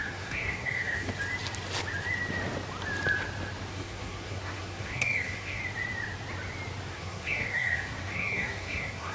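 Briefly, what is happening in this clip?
Bird-like chirping calls: short notes that rise and fall, repeating in quick clusters over a low steady hum.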